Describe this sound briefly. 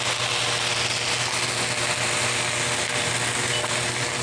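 Basa fish fillet sizzling steadily in hot oil in a nonstick frying pan, with a few small spits and crackles.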